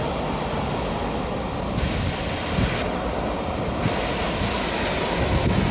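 Steady jet engine noise from an airliner, a Boeing 767 on the runway, mixed with wind on the microphone.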